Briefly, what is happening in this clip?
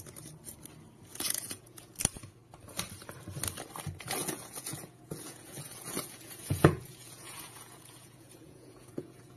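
Handling sounds of a small boxed product being unpacked: a utility knife slitting the cellophane shrink-wrap, the plastic film tearing and crinkling, and sharp taps and knocks of the cardboard box.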